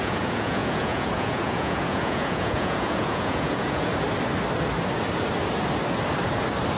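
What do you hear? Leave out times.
Fast floodwater rushing past a brick structure, a loud, steady rush of water.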